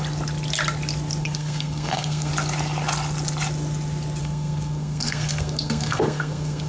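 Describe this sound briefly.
Water dripping and splashing back into a saucepan as handfuls of wet vegetables are squeezed out by hand: irregular small splashes and drips.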